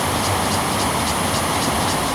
YuMen Gate, 埔里鎮成功里 - Rivers and cicadas
The sound of the stream, Rivers and cicadas, Bridge
Zoom H2n MS+XY +Spatial audio
Nantou County, Taiwan